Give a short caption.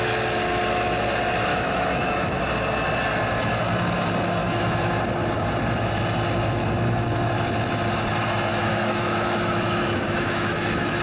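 The 275-horsepower Cummins engine of an amphibious manure-lagoon agitation boat running steadily under load, driving its pump and churning the slurry.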